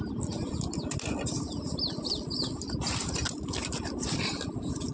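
Cauliflower leaves rustling as they are handled and cut with scissors, with a sharp snip-like click about a second in and a louder stretch of rustling around three seconds in.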